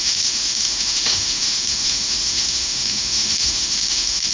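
Sweet potato pancake batter sizzling as it fries in a hot pan: a steady frying hiss with a few sharp crackles.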